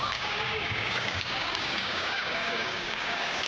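Ice hockey play in an arena: a steady wash of skates on the ice and crowd noise, broken by several sharp clacks of sticks and puck, the loudest near the end.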